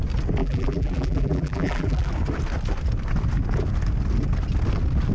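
Mountain bike rattling and knocking over a loose, rocky singletrack at speed, the many small impacts running together under heavy wind rumble on the microphone.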